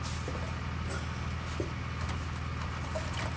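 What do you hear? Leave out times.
A steady low mechanical hum runs throughout.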